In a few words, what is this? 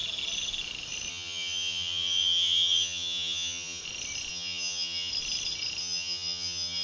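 night chorus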